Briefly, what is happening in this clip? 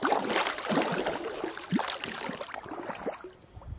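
Shallow lake water sloshing and splashing as a brown trout is released by hand. The splashing is irregular.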